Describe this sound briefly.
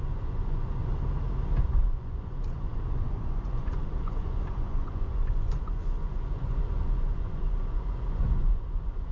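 Porsche Cayenne on the move: a steady low rumble of engine and road noise.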